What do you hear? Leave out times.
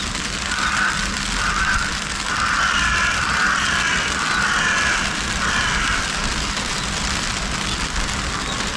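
Crows cawing in short series: a couple of caws.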